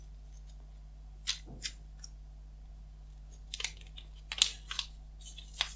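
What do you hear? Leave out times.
Clear plastic shrink-wrap on an iPhone 11 Pro Max box being torn open and peeled off. It goes in scattered crinkles, small rips and clicks.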